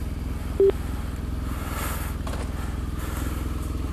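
BMW R1200 GS Adventure's flat-twin engine idling steadily at a standstill, with one short, loud beep a little under a second in.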